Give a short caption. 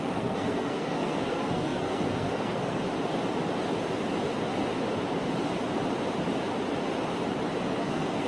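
Water rushing steadily below a dam.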